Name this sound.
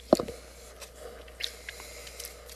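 knock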